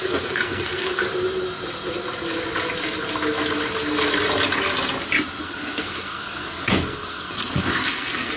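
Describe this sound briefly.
Just-boiled water poured in a steady stream from an electric kettle into a large non-stick pot. A few sharp knocks break in.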